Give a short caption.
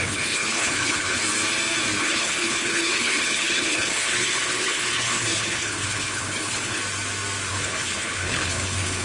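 Handheld rotary tool spinning a yellow buffing wheel against a zinc diecast car body.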